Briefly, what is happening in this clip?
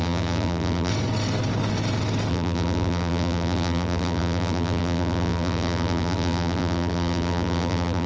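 Sumitomo HA60C asphalt paver's diesel engine running steadily, a constant low drone.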